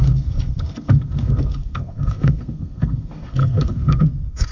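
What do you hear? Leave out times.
Knocks and thumps of a person moving about on a small boat's deck, over a low rumble of wind and water.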